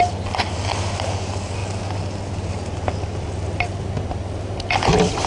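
Water splashing and dripping as a dead fish is handled at the surface and lifted out of the lake by hand, with a short splash at the start and a louder one about four and a half seconds in, over a steady low hum.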